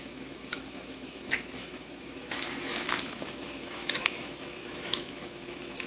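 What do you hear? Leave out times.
Scattered short clicks, crinkles and scrapes of a plastic meal bowl and fork being handled at a table, over a faint steady hum.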